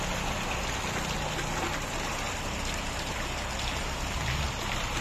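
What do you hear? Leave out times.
Heavy rain falling steadily on a flooded street, a dense even hiss, with a low rumble underneath at times.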